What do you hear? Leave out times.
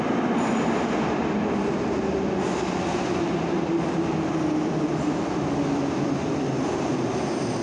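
Metro train pulling into an underground station: a steady rumble of wheels and running gear.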